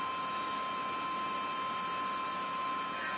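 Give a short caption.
Steady machine running in a shop.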